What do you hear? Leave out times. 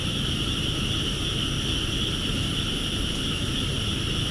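Dense night chorus of frogs calling from rice paddies, a steady, unbroken high trill.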